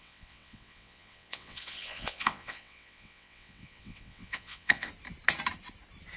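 Steel tape measure blade retracting into its case with a quick rattling whir, about a second long, ending in a snap. A few seconds later come several sharp metallic clicks as a steel carpenter's square is set down on a wooden pallet board.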